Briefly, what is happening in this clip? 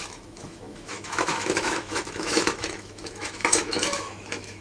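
Lego bricks rattling and clattering in a toy box as a small child rummages through them by hand, in irregular bursts.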